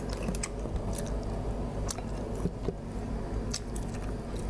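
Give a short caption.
Close-miked chewing of saucy braised shellfish, with many wet mouth clicks and smacks, over a steady low hum.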